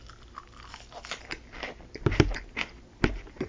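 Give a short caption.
Close-miked chewing of a salad of crisp lettuce with egg, ham and cheese: a dense run of short crunches and mouth sounds.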